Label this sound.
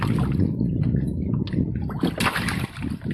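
water splashing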